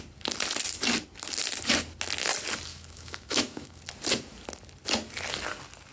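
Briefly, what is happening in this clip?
Glossy slime being kneaded and stretched by hand, making sticky crackling and squelching with sharp pops as trapped air bursts.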